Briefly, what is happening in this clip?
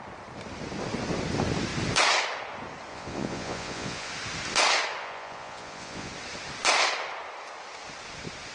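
Beretta Nano 9mm pistol firing single shots.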